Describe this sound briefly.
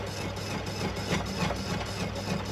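Metal lathe running and turning a disc harrow hub, the cutting tool taking metal off its outside: a steady low hum with a fast, even clatter.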